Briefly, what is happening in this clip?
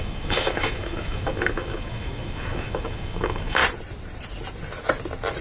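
Hands handling the cardboard and plastic packaging of a perfume gift set.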